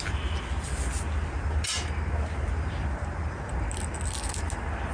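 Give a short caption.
Light clicks and rustles of hands handling electrical wires and plastic wire nuts.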